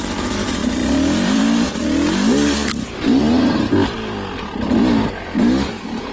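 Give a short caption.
Beta 250 two-stroke enduro motorcycle engine under riding, revving up and falling back over and over as the throttle is worked.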